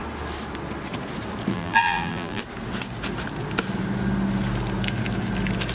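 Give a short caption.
Knife blade slitting plastic packing tape on a cardboard box.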